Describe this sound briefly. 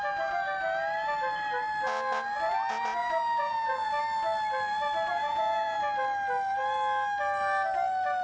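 Fire truck sirens sounding. One siren tone slowly falls in pitch with a few brief rises.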